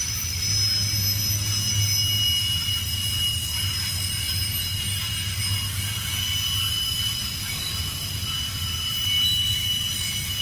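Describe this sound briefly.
Freight car wheels squealing as a train loaded with rail rounds a curve. Several high, steady squeals come and go and overlap over the low rumble of the rolling cars.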